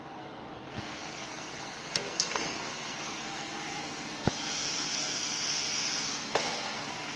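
Automatic tool-change CNC wood-panel router running with a steady mechanical hum, with several sharp clicks and clunks. A high-pitched hiss comes in about four and a half seconds in and stops about two seconds later.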